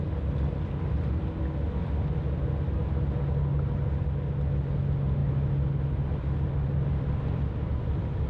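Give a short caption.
Caledonian MacBrayne car ferry Coruisk's engines running under way with a steady low hum and a faint steady whine as the ship pulls away from the pier, its wash churning the water. Wind buffets the microphone.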